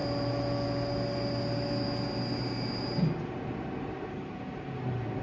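The deck-lift mechanism of a Marana Forni rotating-deck pizza oven runs with a steady hum and a high whine as it brings the deck back to its home position at the end of the cook cycle. It stops with a short clunk about three seconds in, and a lower steady hum carries on.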